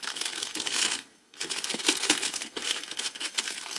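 Foil wrapper of a small advent-calendar chocolate crinkling as it is unwrapped by hand, in dense irregular crackles that stop briefly a little over a second in.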